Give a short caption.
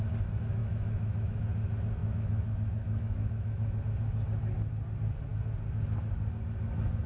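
1967 Ford Mustang's engine idling steadily, a low even rumble from the tailpipes.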